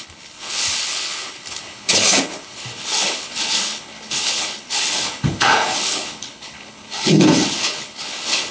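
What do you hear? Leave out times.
Knocks and thuds of wooden things being handled and set down, with softer scraping or rubbing strokes in between.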